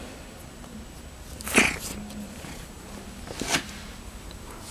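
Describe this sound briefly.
Cat rubbing against a petting hand and the camera, its fur brushing the microphone in three short rustling bursts.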